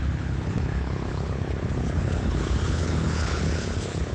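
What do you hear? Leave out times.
Benelli TRK 502X's 500 cc parallel-twin engine idling steadily, a low exhaust rumble.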